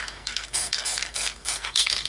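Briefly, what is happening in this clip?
Spray-paint art work: many short scratchy, rustling handling noises and brief hisses.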